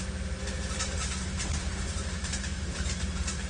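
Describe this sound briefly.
Wright Gemini DAF DB250 double-decker bus heard from inside the passenger saloon while under way: a steady low engine drone with clicks and rattles from the body and fittings.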